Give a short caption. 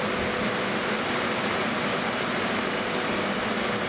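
Steady machine whir and hum with a few constant tones, the running machinery of a caged-duck fattening shed.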